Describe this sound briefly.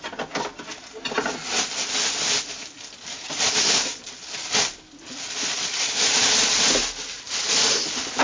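Thin plastic refill bag of a Diaper Genie pail rustling and crinkling as it is pulled down through the pail, with a few sharp clicks from the plastic pail's parts.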